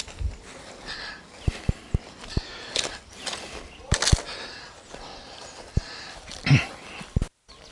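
Footsteps of a man walking across a grass lawn: soft, irregular thuds with some faint rustling.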